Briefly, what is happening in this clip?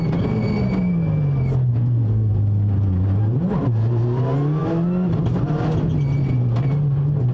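Ford Fiesta R5+ rally car's 1.6-litre turbocharged four-cylinder engine, heard from inside the cabin at full stage pace.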